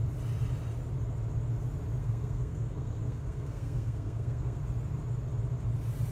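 Ford 6.8 L Triton V10 engine of a 2003 E-450 motorhome idling steadily, heard from inside the cab as a low, even hum.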